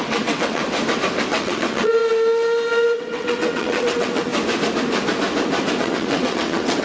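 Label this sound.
steam train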